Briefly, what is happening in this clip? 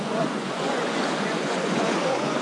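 Small waves washing onto the shore as a steady rushing noise, with wind on the microphone.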